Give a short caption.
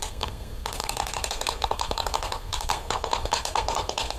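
Long acrylic fake nails tapping rapidly on the plastic lid and sides of a body cream tub, a quick run of light clicks. The tapping comes in bursts, with pauses between them.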